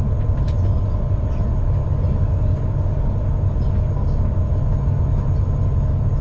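Steady low drone of a Brødrene Aa 40 m high-speed ferry's engines running at cruising speed, about 32 knots, heard inside the passenger cabin, with a few steady hum tones over it.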